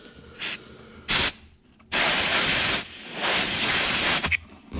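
Compressed-air blow gun hissing in repeated bursts into a twin-piston brake caliper's fluid port, trying to blow out its seized pistons. There is a short blast, then two long blasts of about a second each, and a brief one near the end.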